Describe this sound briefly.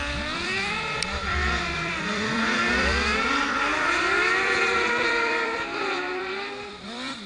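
Racing buggy engines revving hard through a corner, the pitch repeatedly rising and dropping as the cars brake, slide and accelerate away, with more than one engine heard at once.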